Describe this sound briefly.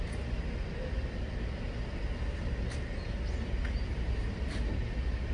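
Steady low outdoor rumble, like street traffic, with a few faint clicks.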